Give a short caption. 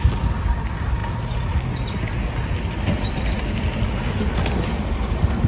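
Wind buffeting the microphone and a low rumble of tyres on asphalt from a bicycle being ridden, with a few light clicks.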